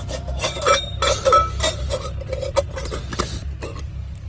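Metal dishes clinking and knocking as they are washed by hand: a small steel milk can and its lid tapping against each other and other pots in a string of irregular clinks, the loudest about one and a half seconds in with a short ring.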